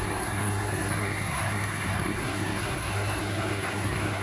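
Heavy asphalt patching machine's engine running steadily: a constant low drone with a held mid tone and a thin high whine above it.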